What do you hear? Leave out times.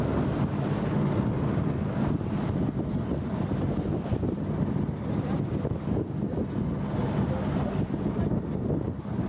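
Small motor boat's engine running steadily under way, with wind buffeting the microphone and water rushing along the hull.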